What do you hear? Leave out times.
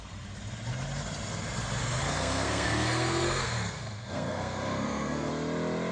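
Hemi V8 in a 1968 Dodge Dart with a five-speed manual, running at a steady low rumble.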